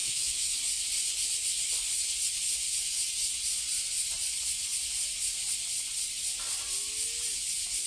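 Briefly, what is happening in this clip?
A loud, steady high-pitched hiss that slowly fades, with faint voices underneath.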